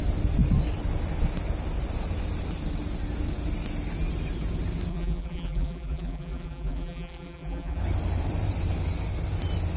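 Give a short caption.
Insects shrilling in a steady, high-pitched chorus without a break. A few low bumps come and go.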